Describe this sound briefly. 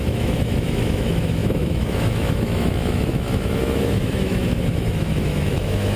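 Racing kart's small engine heard from on board at speed. Its pitch falls as the driver lifts for the corners and climbs again as it accelerates out of them, several times over, with steady wind and road noise underneath.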